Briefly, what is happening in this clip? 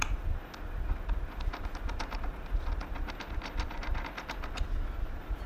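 Light metallic clicks and clinks of ball bearings and bolts being handled against a homemade steel bracket and base plate.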